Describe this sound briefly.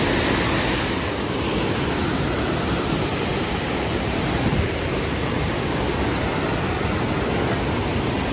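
Waterfall cascading over rocks and boulders: a steady, unbroken rush of falling water.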